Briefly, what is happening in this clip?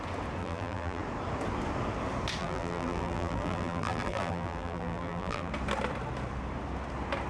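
Steady outdoor hiss with a scatter of sharp clacks of skateboards hitting concrete.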